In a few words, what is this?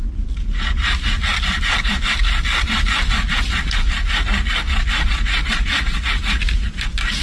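hand saw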